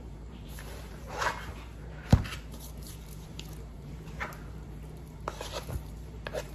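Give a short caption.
A utensil scraping and tapping in a pan as dressing is spread out: scattered soft scrapes and light knocks.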